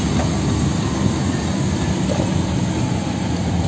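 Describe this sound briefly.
UD Quester truck's diesel engine and road noise heard inside the cab while driving.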